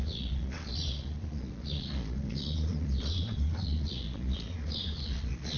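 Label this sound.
chirps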